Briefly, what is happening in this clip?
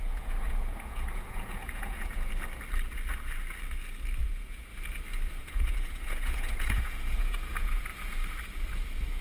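Wind buffeting an action camera's microphone on a fast-moving downhill mountain bike, over the rumble and rattle of its tyres rolling on a loose dirt and gravel trail.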